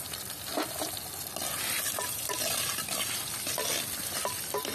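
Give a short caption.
Tempering of curry leaves, dried red chillies and mustard seeds frying in hot coconut oil as it is stirred.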